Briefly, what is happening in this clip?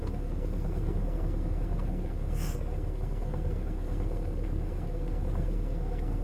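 Boat engine running steadily at slow cruising speed: an even, low hum with a constant tone.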